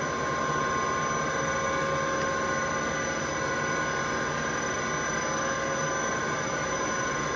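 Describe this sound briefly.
HDPE pipe extrusion line machinery running steadily: a constant mechanical drone with several steady whining tones over it.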